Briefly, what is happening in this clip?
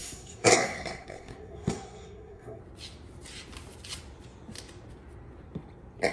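A Boxer dog mouthing and chewing a rubber pig toy, the toy knocking and scraping on a hardwood floor and rug. The clicks and knocks come irregularly.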